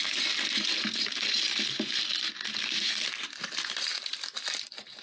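Aluminium foil crinkling as it is folded and wrapped by hand: a dense run of crackles that dies down near the end.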